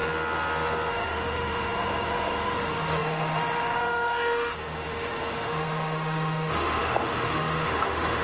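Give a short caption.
A 37-inch wide, 60 hp spiral-head jointer planer running with a steady hum while a walnut slab feeds through and is surfaced by its cutter heads.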